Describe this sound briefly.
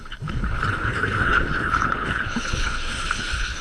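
Scuba diving breathing heard underwater.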